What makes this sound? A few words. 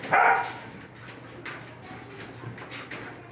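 dog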